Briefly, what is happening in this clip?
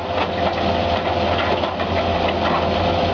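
Skid steer engine and hydraulic Simex rotor crusher bucket running steadily as they crush demolition rubble.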